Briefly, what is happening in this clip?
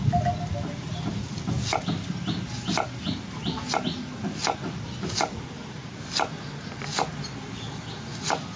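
A cleaver slicing an onion on a thick wooden chopping board.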